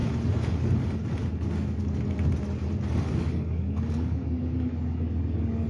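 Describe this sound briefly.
Bus engine and drivetrain heard from inside the moving bus.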